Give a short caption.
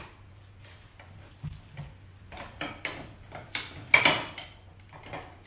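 Metal tools and a metal equipment stand being handled: irregular metallic clanks and rattles.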